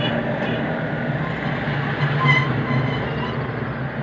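Busy street noise of traffic and a crowd, heard from inside a car, over a steady low hum. A short high tone sounds about two and a half seconds in.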